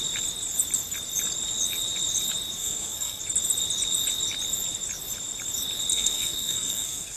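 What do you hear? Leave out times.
A night insect chorus: a steady, high, unbroken trill at two pitches.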